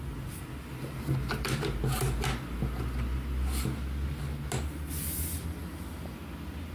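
Handling noise: a quick run of light clicks and taps about one and a half seconds in, two more single clicks later, over a steady low hum.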